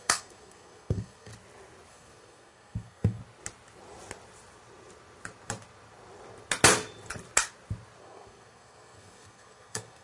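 Stapler fastening a jersey fabric curtain to the frame of a puppet theater: a series of sharp, separate clacks, the two loudest close together about seven seconds in, with softer knocks of handling between.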